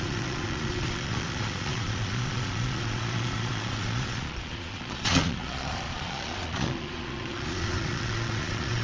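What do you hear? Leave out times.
Automated single-needle lockstitch CNC sewing machine running a stitch run around a PVC template, a steady motor hum.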